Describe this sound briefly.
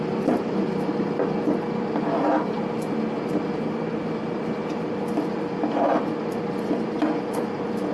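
Metal dough cutter chopping through bread dough and knocking on a wooden board: a few sharp knocks and some softer thuds as dough pieces are set down, over a steady background hum.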